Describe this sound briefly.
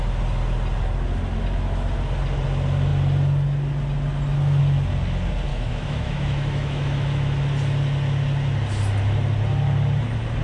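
Diesel engine of a semi truck running at low revs inside the cab, its note stepping up and down several times as the truck is maneuvered at low speed into a parking spot.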